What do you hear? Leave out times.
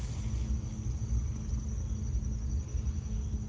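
Outdoor ambience: a steady high-pitched insect drone over a low steady rumble.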